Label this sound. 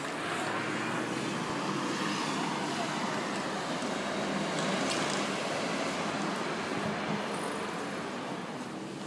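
traffic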